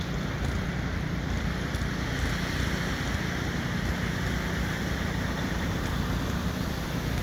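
Steady low rumble of distant diesel freight locomotives approaching, mixed with wind noise on the microphone; no horn sounds yet.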